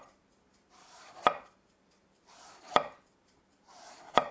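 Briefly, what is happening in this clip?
Chef's knife cutting a raw aubergine into wedges on a wooden cutting board.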